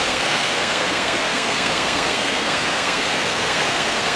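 Soča river in record flood, its floodwater churning in white-water waves: a steady, loud rush of water that begins abruptly.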